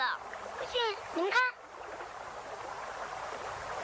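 A high voice making a few short wordless sounds that rise and fall in pitch during the first second and a half, followed by a steady rushing noise like flowing water.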